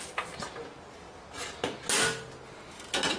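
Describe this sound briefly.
Aluminium shielding plates and metal chassis parts of a flat-screen TV being handled and pulled free: scattered metallic clicks, clinks and knocks.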